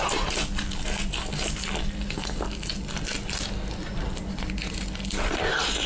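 Prawn shells crackling and snapping close to the microphone as whole prawns are peeled by hand and bitten, with many sharp clicks throughout. Wet sucking and slurping at the start and again about five and a half seconds in.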